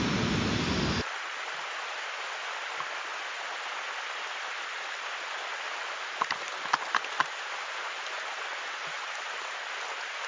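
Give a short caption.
Steady rain hiss around the camp.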